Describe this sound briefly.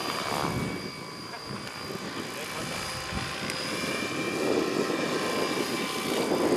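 Electric RC scale Hughes MD500 helicopter in flight: a steady high whine from the electric motor and drive with the rush of the rotor blades.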